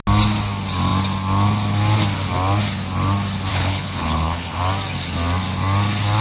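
An engine running steadily, with a steady high insect whine and a higher tone that wavers up and down over it.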